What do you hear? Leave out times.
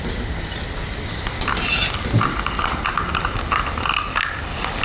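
Besan sev deep-frying in hot oil in a kadai, a steady sizzle throughout.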